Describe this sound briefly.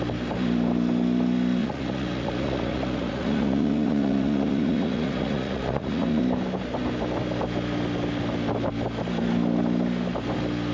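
Motorcycle engine under way.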